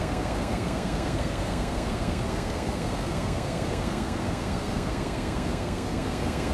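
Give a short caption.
Floodwater pouring through opened dam spillway gates and churning below them: a steady, deep roar of turbulent water. The gates are open to lower the reservoir after heavy rain.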